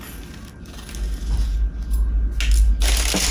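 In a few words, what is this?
bread knife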